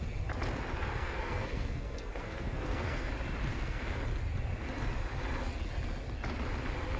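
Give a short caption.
Wind buffeting the microphone during a mountain-bike descent of a flow trail.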